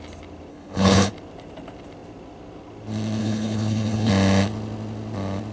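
Montgomery Ward Airline tube radio's speaker giving out a harsh buzz over a low hum: a short loud blast about a second in, then from about halfway a steady buzz with louder surges. It is the radio's fault noise, which rises and falls with the volume control.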